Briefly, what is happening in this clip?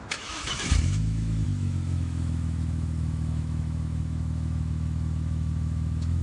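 Audi B5 RS4's 2.7-litre twin-turbo V6 heard at the tailpipes of a Milltek exhaust with 3" decat downpipes.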